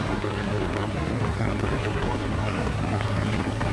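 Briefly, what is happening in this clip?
RC multirotor drone's electric motors and propellers humming steadily, heard from its onboard camera, with wind buffeting the microphone.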